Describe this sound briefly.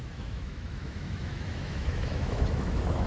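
A Volkswagen hatchback drives past close by over cobblestones.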